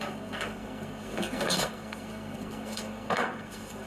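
Steel pieces being handled on a steel workbench between welds: a few sharp metal clinks and knocks, the loudest about one and a half seconds in and about three seconds in, over a low steady hum.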